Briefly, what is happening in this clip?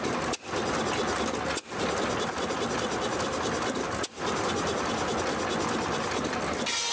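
Belt-driven antique circular saw ripping slabs of wood.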